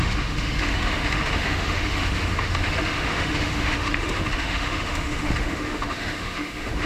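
Wind rumble on an action camera's microphone, with road and tyre noise and small rattles, while riding a bicycle downhill. The low rumble eases somewhat past the middle.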